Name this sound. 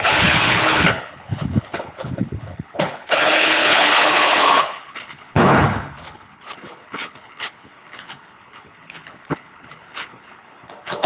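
power drill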